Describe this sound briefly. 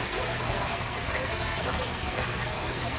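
Steady rush of running water in an aquarium, with a low hum beneath it.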